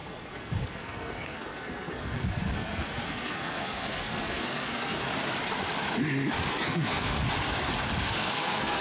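Small mountain stream splashing down a narrow rocky channel, a steady rush of water that grows louder as it is approached.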